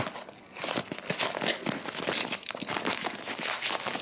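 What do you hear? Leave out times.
Taped newspaper wrapping being slit with a small utility knife and torn and crumpled off a cardboard box: irregular bursts of crinkling and tearing paper.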